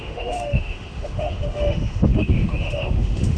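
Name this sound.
ambience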